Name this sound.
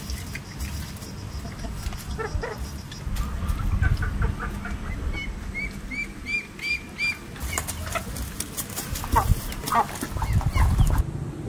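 pouring water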